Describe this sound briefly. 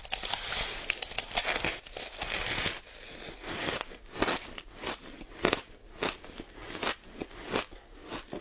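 Frozen shaved ice coated in matcha and milk powder being bitten and chewed.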